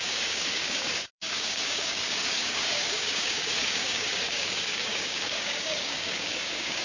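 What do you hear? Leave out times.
A rocky mountain stream rushing steadily over stones.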